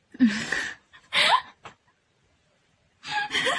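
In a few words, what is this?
laughter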